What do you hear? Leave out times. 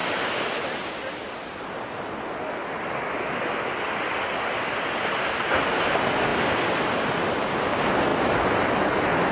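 Atlantic Ocean surf breaking and washing up a sandy beach, a continuous rush of waves.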